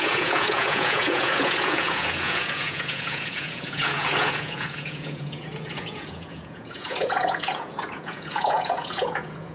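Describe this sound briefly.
Water pouring from an upended gallon plastic bottle into a humidifier's water tank.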